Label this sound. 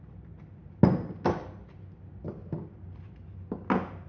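spray can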